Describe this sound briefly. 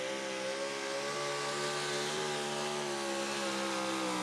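Pro Modified 4WD pulling truck's supercharged engine running flat out under the sled's load.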